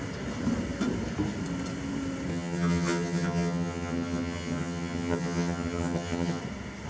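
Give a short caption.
Kobelco SK200 hydraulic excavator's diesel engine running steadily under working load.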